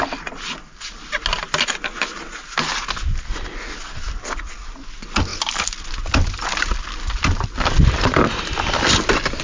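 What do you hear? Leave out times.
Metal ice-climbing gear clinking and rattling in irregular sharp knocks.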